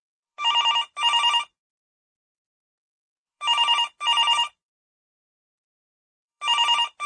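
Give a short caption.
Telephone ringing in a double-ring pattern: two short rings close together.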